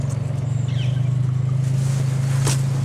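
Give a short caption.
Outdoor ambience.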